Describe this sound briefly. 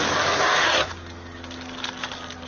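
Masking tape being peeled off a car's painted front wing in several long rips, with rustling and scraping of the tape between them.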